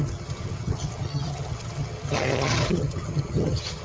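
A horse blowing a single short snort through its nostrils, a breathy burst of about two-thirds of a second a little past the middle, over low wind rumble on the microphone.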